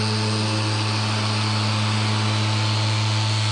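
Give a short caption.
Griot's Garage G9 random orbital polisher running with a foam pad on a car's paint: a steady motor hum and whine.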